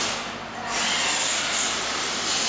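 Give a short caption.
Factory noise on an electric water pump assembly line: a loud, steady hiss over a low machine hum.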